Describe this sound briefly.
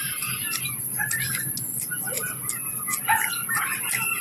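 Chickens clucking on and off.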